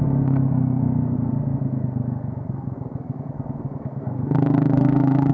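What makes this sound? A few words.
motorcycle engine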